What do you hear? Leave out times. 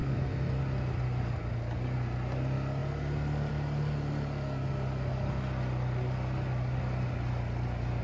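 Kawasaki Bayou 250 ATV's single-cylinder four-stroke engine running steadily while riding, its pitch rising and falling gently with the throttle.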